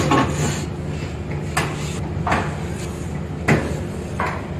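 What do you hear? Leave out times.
A commercial electric range's stainless-steel control panel is pushed back into place and its control knobs are fitted onto their shafts.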